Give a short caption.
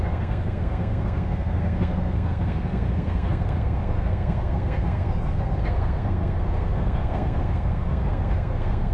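Train running, heard from inside a passenger coach of the New Delhi–Indore Intercity Express: a steady, loud low rumble of wheels on rails with faint scattered clicks.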